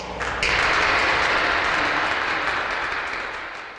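Audience applauding in a hall, swelling within the first second and then slowly dying away.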